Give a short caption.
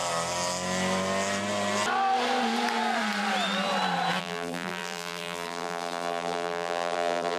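Rally car engines revving hard through a bend, one car after another. The pitch rises and falls as each car accelerates and changes gear.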